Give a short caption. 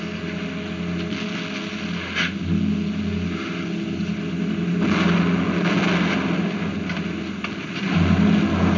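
A steady low mechanical rumble, as of engines running, with several swells of louder rushing noise.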